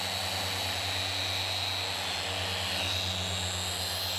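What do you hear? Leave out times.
Several electric car-paint polishers (dual-action and rotary machine buffers) running together, a steady drone with a high whine over a low hum.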